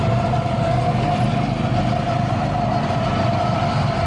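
Go-kart engine running at a steady pitch while the kart drives around the track, heard from on board.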